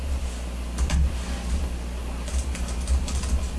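Keys typed on a computer keyboard: a few separate keystrokes, then a quick run of light keystrokes near the end.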